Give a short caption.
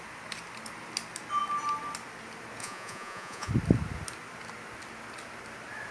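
Small clicks and taps of a long screwdriver being worked inside an electric drill's chuck assembly held in the hand.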